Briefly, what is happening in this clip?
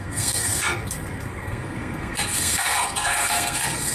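Metal clinking and rattling from the lifting chain and steel frame of a wood chipper as it is hoisted.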